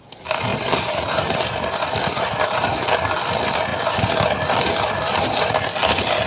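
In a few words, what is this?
coffee grinder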